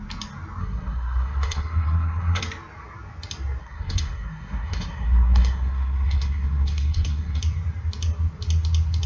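Computer mouse clicking, one click at a time, spaced out at first and then quicker, several a second near the end. A low rumble runs underneath.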